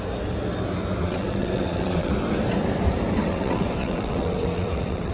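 A car running, a steady low rumble with no breaks.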